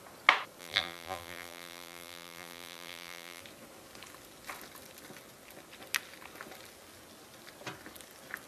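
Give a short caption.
Wooden spatula stirring soup in a small aluminium pot on a miniature stove, with scattered sharp knocks and clicks of the spatula against the pot.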